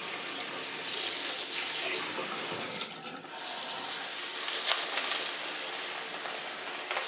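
Kitchen tap running, its stream pouring into a plastic bowl of soapy water that foams up, with a short dip about three seconds in.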